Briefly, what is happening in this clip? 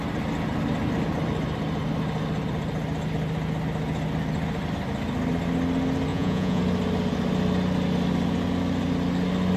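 Caterpillar C15 diesel engine of a Pacific P16 off-road logging truck, hauling a full load of logs. Its pitch rises and falls several times, and it grows slowly louder as the truck comes closer.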